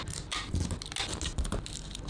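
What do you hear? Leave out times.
Hands arranging a string of copper-wire fairy lights on a tabletop.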